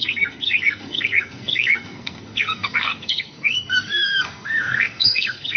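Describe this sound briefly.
Small parrots chirping and chattering: a rapid, continuous stream of short warbled and squawky calls rising and falling in pitch.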